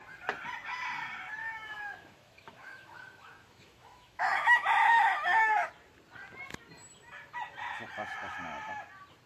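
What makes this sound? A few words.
rooster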